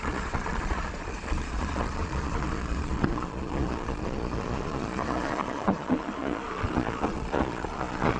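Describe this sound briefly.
A Propain Hugene enduro mountain bike descending a rough trail, heard from the rider's action camera: wind buffeting the microphone over the steady rumble of tyres on the ground, with frequent knocks and rattles from the bike over bumps.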